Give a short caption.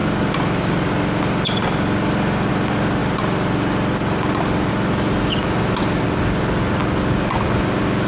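Tennis ball being hit back and forth in a practice rally.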